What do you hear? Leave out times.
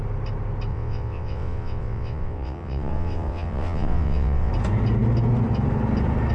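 Semi truck's diesel engine heard from inside the cab.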